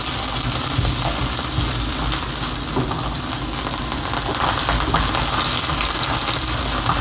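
Frozen mixed vegetables (peas, carrots, green beans and corn) sizzling steadily in hot oil in a nonstick frying pan over a high flame, with a silicone spatula stirring and scraping them now and then.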